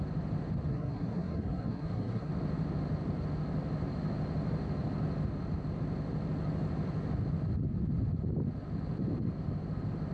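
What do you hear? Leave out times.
Wind buffeting the microphone: a steady, loud rumble with no clear breaks.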